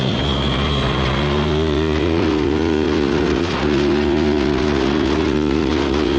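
Pit bike's small single-cylinder engine heard from on board while riding: the revs dip through a corner, then climb steadily under throttle, drop briefly about three and a half seconds in and climb again to hold high on the straight.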